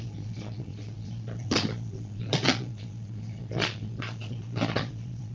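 A rabbit feeding at a plastic treat-puzzle tray: a handful of faint, short crunches and clicks, spaced about a second apart, over a steady low hum.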